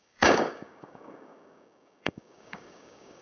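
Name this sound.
shotgun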